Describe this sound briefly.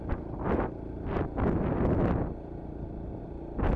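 Wind buffeting the microphone over the low rumble of a vehicle climbing a hill.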